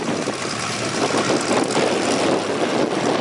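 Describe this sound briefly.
Off-road buggy's engine running hard under load as it climbs a steep dirt hill, loud and steady.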